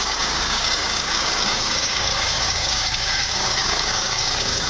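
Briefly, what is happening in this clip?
Helicopter coming in to land.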